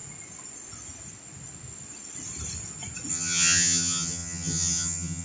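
Sea surf surging in among coastal rocks, with a low rumble underneath. A rush of foaming water builds about two and a half seconds in and eases near the end. A steady high hiss runs throughout.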